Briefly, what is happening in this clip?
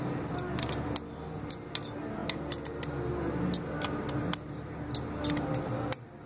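Light, irregular metallic ticks and clicks as the rear head of a hydraulic cylinder is worked into position over its piston and transfer tubes.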